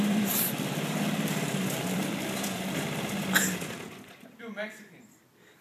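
Small gasoline walk-behind lawn mower engine running steadily while being pushed, then a click about three and a half seconds in as the engine shuts off and winds down to a stop.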